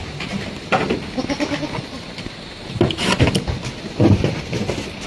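Anglo-Nubian goats bleating in the pen: three short bleats, about a half, two and a half and four seconds in.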